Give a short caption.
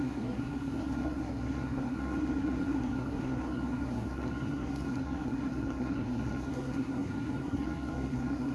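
Boeing 757-300 turbofan engines at climb thrust, heard inside the cabin: a loud, steady drone with a strong low hum and a fainter high whine.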